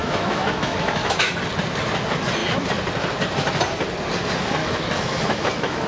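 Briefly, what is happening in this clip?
Canadian Pacific Holiday Train cars rolling past at speed: a steady rumble of steel wheels on rail, with a few sharp clicks from the rail joints.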